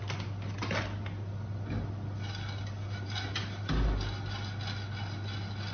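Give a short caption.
Frying pan clattering and scraping on a gas hob's grate as it is moved and tossed.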